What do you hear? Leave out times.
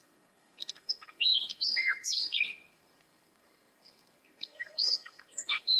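A songbird singing in four separate phrases of high whistled chirps and trills, with silence between them.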